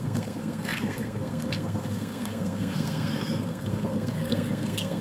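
Wet squelching and scattered small clicks of hands working a thick spice marinade into a whole crocodile in a steel wok, over a steady low hum.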